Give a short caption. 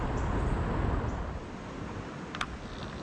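Creek water running over rocks, a steady rushing hiss.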